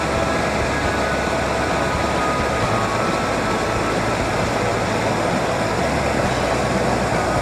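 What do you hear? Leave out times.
Small mountain stream rushing and splashing over boulders in little cascades, a steady noise of falling water.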